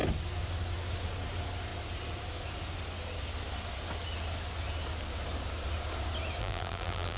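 Approaching CSX diesel freight locomotive and its train making a steady low rumble, with one brief sharp sound about a third of half a second in.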